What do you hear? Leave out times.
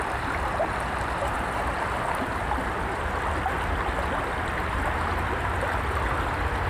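Steady, even outdoor rushing noise with a low rumble underneath and a few faint clicks.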